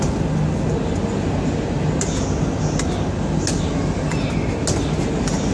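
Hands slapping the round target pads of a BATAK reaction-training wall: sharp smacks at an uneven pace, roughly one a second, the loudest two near the middle, over a steady hall hum.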